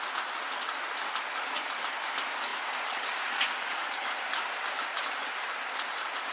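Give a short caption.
Steady rain falling, with many separate sharp drips ticking throughout.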